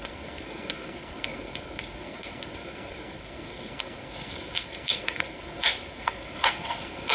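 Fingernails clicking and picking at a small hard plastic item, plausibly the PS2 memory card, while a sticker is peeled off it: scattered faint ticks at first, then sharper, louder clicks in the second half.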